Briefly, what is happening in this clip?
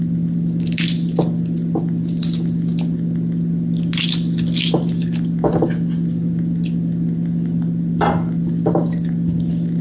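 Hard-boiled eggshell crackling and snapping in short, irregular clicks as the egg is peeled by hand, over a steady low hum.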